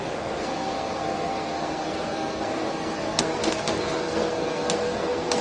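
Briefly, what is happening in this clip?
Inside a Wright Eclipse single-deck bus on the move: steady engine and road drone, with frequent short clicks and rattles from the body and fittings.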